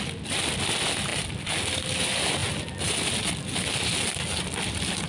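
Rustling and crinkling of a woven sack and the weeds and fruit peels being packed into it by hand, with one sharp thump near the end.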